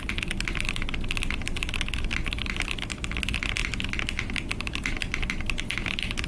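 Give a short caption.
Steady, continuous typing on an ai03 Vega mechanical keyboard: Gateron 8008 Ink linear switches lubed with Krytox 205g0, ePBT keycaps, in a POM plate with PCB and case foam. It is a rapid, even stream of keystrokes.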